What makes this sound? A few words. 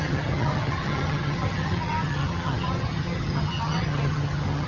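traffic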